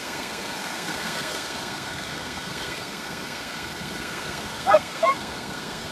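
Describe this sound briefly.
Surf washing steadily in the shallows.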